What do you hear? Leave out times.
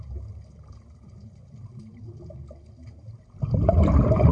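Scuba diver breathing underwater through a regulator.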